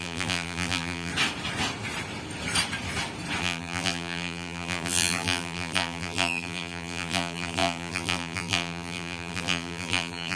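Freight train of tarpaulin-covered open wagons rolling past at close range: a steady rumble of wheels on rail with repeated sharp clacks as the wheels cross rail joints, and a few brief high squeaks.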